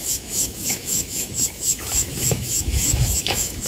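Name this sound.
insect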